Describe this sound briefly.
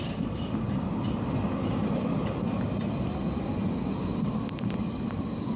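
Škoda-built low-floor articulated tram drawing up and running close past, with a steady low rumble of wheels on rails.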